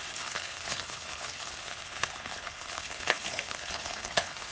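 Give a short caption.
Bok choy sizzling steadily in a hot frying pan while it is stir-fried.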